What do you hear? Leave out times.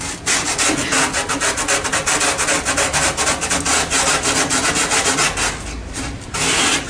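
A hand brush scrubbing rust off the metal underside of a 1953 Chevrolet 3100 pickup's cab.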